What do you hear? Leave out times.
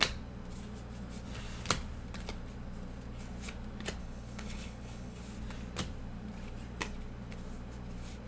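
Baseball trading cards being flipped one at a time through a stack in the hands.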